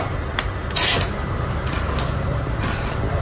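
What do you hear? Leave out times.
Clothes hangers scraping and clicking along a metal clothes rail as garments are pushed aside one at a time: about seven short, sharp scrapes at irregular intervals over a low steady hum.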